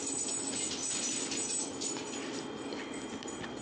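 A dog's noises with quick clicks and rattles, cutting off just before the end.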